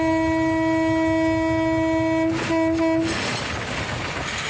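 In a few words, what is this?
rail cart horn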